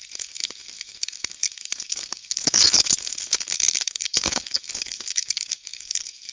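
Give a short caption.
Rubber loom bands being worked onto a plastic loom hook: a run of light clicks and rattles.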